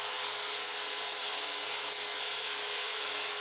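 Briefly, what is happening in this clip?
Milling machine end mill cutting a solid 6061 aluminium billet: a steady machining noise with a constant tone from the spinning cutter, and the chip-cutting texture. The sound changes abruptly a few times as one cut gives way to another.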